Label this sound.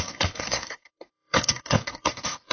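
hammer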